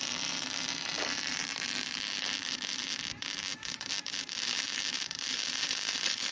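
MIG welder's arc crackling and hissing steadily as it welds a steel tube onto a bicycle frame. The arc breaks off briefly a few times about halfway through, then runs on.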